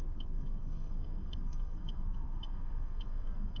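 Steady low rumble inside a car's cabin while the car sits stopped and idling in traffic, with a faint, regular ticking about three times a second.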